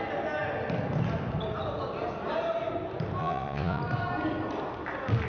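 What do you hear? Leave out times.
Futsal ball being kicked and bouncing on a wooden sports-hall floor, the thuds echoing in the large hall, with players' voices calling out.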